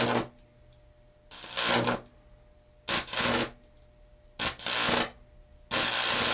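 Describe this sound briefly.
Microwave-oven transformer's high-voltage secondary (about 2000 V) drawing electric arcs through the air to a hand-held electrode.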